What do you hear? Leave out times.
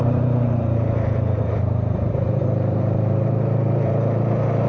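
Motorcycle engine idling with a steady pulsing beat.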